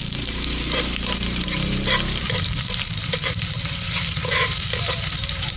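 Onion, garlic and ginger sizzling in hot oil in a metal pot as they are sautéed and stirred, with scattered short pops and scrapes over the sizzle. A low steady hum runs underneath.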